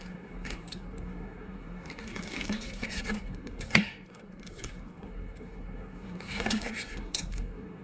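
Knife and fork cutting through a crispy deep-fried breaded pork cutlet on a plate: crackly crunching of the breading in two stretches, with scraping and cutlery clicking on the plate. The loudest sharp clink comes about three and a half seconds in.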